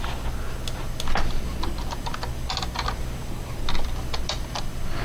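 Typing on a computer keyboard: irregular, scattered keystroke clicks.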